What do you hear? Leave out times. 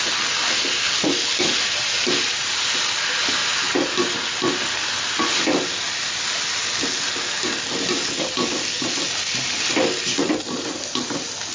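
Papaya leaves stir-frying in an aluminium wok: a steady sizzle, with a spatula scraping and clacking against the pan as the greens are turned.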